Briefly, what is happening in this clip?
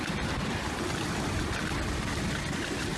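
Shopping trolley rolling over car-park tarmac: a steady rumble from its wheels with a few short rattles and knocks.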